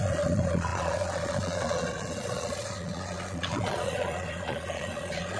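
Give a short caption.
Diesel engines of a JCB 3DX backhoe loader and a Mahindra tractor running steadily while the backhoe bucket tips soil into the tractor's trolley.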